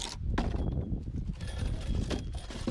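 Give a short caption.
Crunching footsteps in deep snow and the clatter and rustle of snow tools being handled, with irregular knocks and a low rumble on the microphone.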